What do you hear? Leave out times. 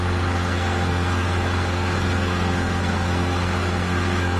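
1999 Mercury 25 hp two-stroke outboard running at low speed.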